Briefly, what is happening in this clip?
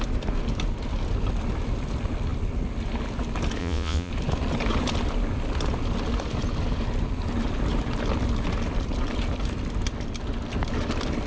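Mountain bike rolling fast down a dirt flow trail: steady tyre and rushing-air noise with wind buffeting the microphone, and frequent short clicks and rattles from the bike.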